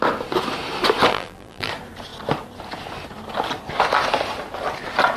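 Cardboard box and its paper contents being handled, the flap opened: irregular crackling and rustling with a few sharp clicks.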